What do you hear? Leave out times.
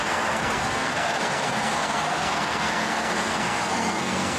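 A small-block V8 in a 1956 Chevrolet 3100 pickup running steadily at idle through its dual exhaust.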